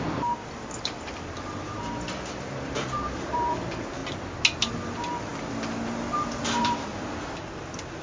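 Light clicks and short metallic rings of metal tongs and a ladle knocking against a stainless-steel oden pot, over a steady low rumble. A louder rumble at the start cuts off suddenly just after it begins.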